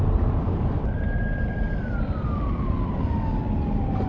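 A siren wail: one clear tone comes in about a second in, holds briefly, then slides slowly down in pitch, over the steady rumble of the boat's motor and the wind.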